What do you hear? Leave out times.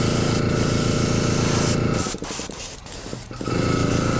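Airbrush spraying paint with a hiss over the steady hum of its air compressor.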